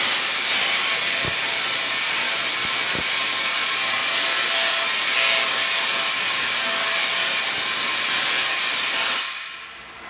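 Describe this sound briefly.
Large Tesla coil firing, its sparks arcing from the toroid to the surrounding wire cage.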